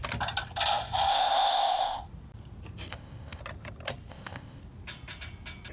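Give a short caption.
A large plastic Lightning McQueen toy car being handled, with clicks, knocks and plastic scraping as its body shell is pulled off.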